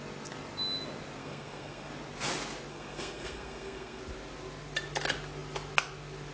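Air conditioner giving one short, high beep about half a second in as it takes a command from its remote, over a steady low hum. Then a rustle and a few sharp clicks near the end.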